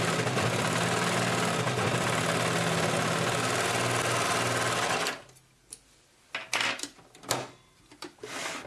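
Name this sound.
serger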